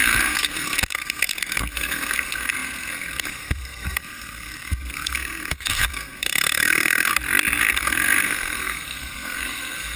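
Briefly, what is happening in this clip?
Dirt bike engine running and revving under the rider, with wind rushing over the microphone.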